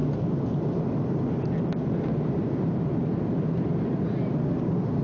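Steady cabin noise inside an Airbus A330 airliner about ten minutes after takeoff: the even, low roar of the jet engines and the airflow past the fuselage, with a faint click about two seconds in.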